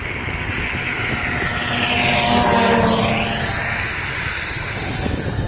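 DJI Mavic Pro quadcopter on low-noise 8331 propellers flying past in sport mode: a propeller whine that swells to a peak about halfway through and fades as it goes, its pitch dropping as it passes.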